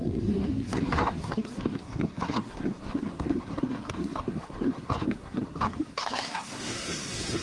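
A paraglider pilot's footsteps thudding on grass during the landing run, about two a second, with wind rumble on the microphone fading away. Then a rustling hiss as the nylon wing collapses onto the grass, dying away near the end.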